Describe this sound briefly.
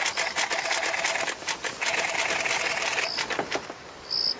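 Night insects chirping faintly and regularly.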